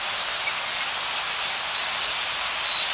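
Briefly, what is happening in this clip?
Steady outdoor ambience, an even hiss, fading in after a sudden cut, with a few short, faint, high bird chirps scattered through it.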